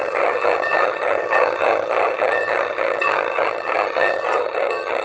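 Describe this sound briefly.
LGB 65001 American Steam sound unit in an LGB Forney model locomotive playing steady, even steam chuffing as the model runs.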